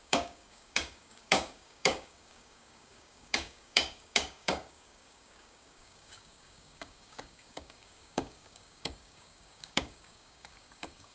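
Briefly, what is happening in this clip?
Machete chopping into a wooden stick on a rotten log, cutting a sharpened point.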